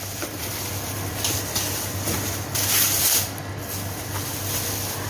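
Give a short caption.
Handling noises in a kitchen.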